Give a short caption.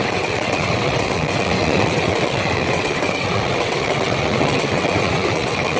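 Passenger train hauled by an Indian Railways WAP-series electric locomotive approaching at speed.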